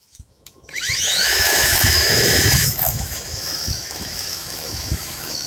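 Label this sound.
string trimmer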